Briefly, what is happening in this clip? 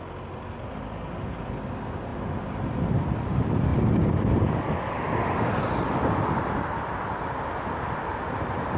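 Car driving on an open road, heard from a camera mounted outside on its roof.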